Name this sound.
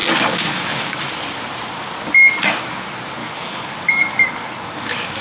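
beep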